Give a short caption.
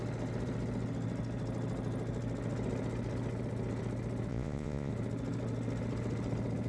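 Embroidery machine stitching steadily, a continuous even machine hum.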